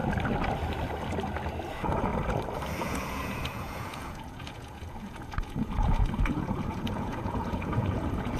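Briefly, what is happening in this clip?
Underwater sound heard through an action-camera housing.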